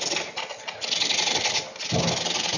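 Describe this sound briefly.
Small steel knife blade rubbed back and forth by hand on a flat abrasive surface to clean off rust: a run of scratchy rubbing strokes with short pauses between them.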